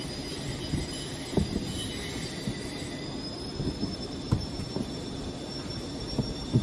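Steady machinery noise with a high, thin whine that rises slightly in pitch about two and a half seconds in, broken by a few light knocks.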